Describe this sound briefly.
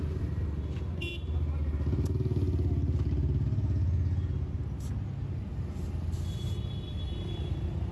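Steady rumble of a road vehicle on the move in traffic, with short horn toots sounding now and then.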